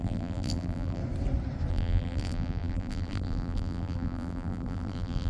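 Wind rumbling on the microphone, with a few scattered sharp clicks and faint bird chirps.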